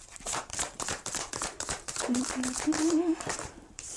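A deck of oracle cards being shuffled by hand: a rapid run of crisp flicking clicks for about three seconds. A few short hummed notes come in the middle of the shuffle.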